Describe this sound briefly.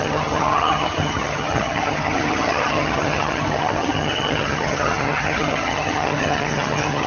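Shallow river water running over stones, a steady rushing hiss. Three brief faint high tones sound through it.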